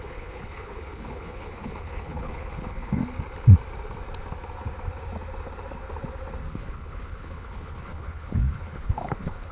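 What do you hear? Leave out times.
Water splashing and churning at the surface as a diver enters the sea beside a boat.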